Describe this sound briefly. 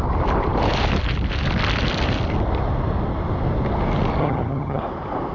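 Shore-break waves crashing and whitewater rushing over an action camera at water level, a heavy rumble of water and wind noise on the microphone.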